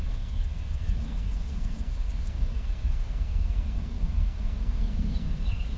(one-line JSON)
{"title": "Berlin, Buch, Mittelbruch / Torfstich - wetland, nature reserve", "date": "2020-06-19 13:00:00", "description": "13:00 Berlin, Buch, Mittelbruch / Torfstich 1", "latitude": "52.65", "longitude": "13.50", "altitude": "55", "timezone": "Europe/Berlin"}